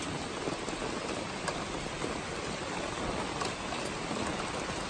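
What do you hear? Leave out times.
Steady rain falling, a dense even hiss of drops.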